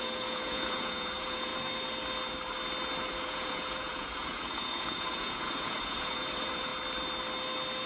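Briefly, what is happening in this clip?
Vacuum cleaner running with a steady whine over a rushing hiss, its suction driving a LEGO DOHC vacuum engine.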